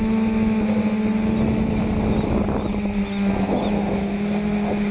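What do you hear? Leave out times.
TBS Discovery quadcopter's electric motors and propellers running steadily in flight, heard from its onboard camera with wind rushing past.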